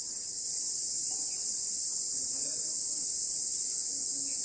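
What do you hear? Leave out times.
Steady, high-pitched chorus of insects sounding without a break.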